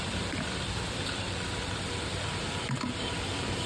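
Steady low background rumble with a few short knocks, the loudest about three seconds in.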